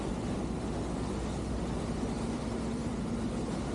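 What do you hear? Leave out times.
High-speed passenger ferry under way at speed: a steady engine drone under the rush of water churned up along the hull and wake, with wind on the microphone.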